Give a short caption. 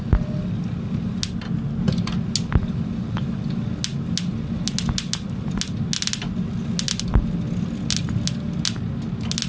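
Molten metal spattering and crackling as a wire-fed metal 3D printer melts its wire: scattered sharp clicks.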